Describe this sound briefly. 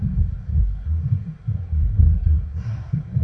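Wind buffeting the action camera's microphone: a loud, uneven low rumble throughout.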